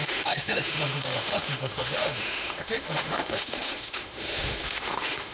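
Indistinct low-voiced talk, with scattered clicks and light handling noise.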